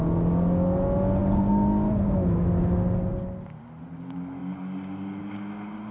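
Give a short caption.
Ferrari SF90 Stradale's twin-turbo V8 pulling hard on a wet track.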